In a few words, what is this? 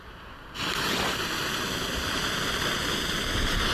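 firecracker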